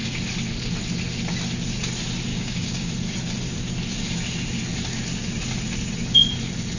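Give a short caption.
Bacon sizzling steadily in a frying pan while a fork turns the strips, with light scrapes and taps now and then.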